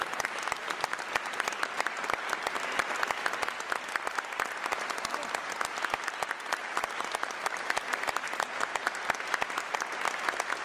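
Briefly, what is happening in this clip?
Audience applauding, dense steady clapping that holds at an even level.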